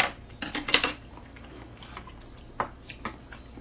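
Spoons and chopsticks clinking and scraping against a metal serving tray and dishes: a quick cluster of sharp clicks about a second in, then a few single clicks near the end.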